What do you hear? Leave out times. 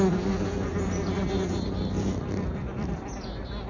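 Yellowjacket wasp buzzing its wings close to the microphone: a steady hum that swells louder several times.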